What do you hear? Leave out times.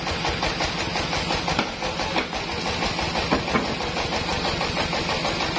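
Band sawmill running, its drive engine beating fast and evenly.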